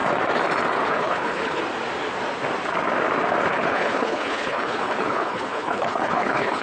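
Fireworks crackling and popping in dense volleys that swell about every three seconds.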